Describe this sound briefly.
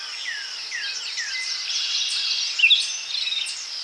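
Birds chirping and singing in quick, repeated downward-sliding notes over a steady high-pitched drone.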